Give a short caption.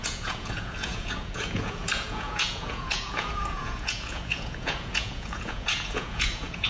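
Close-up mouth sounds of a person biting and chewing a cooked octopus tentacle.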